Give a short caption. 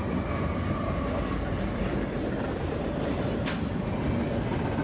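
Long intermodal freight train of double-stack container and trailer-on-flatcar cars rolling past close by, steel wheels clacking over the rail joints, with a steady tone running underneath.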